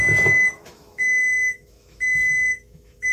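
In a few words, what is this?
microwave oven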